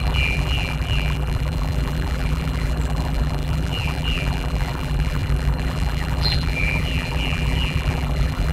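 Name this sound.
bird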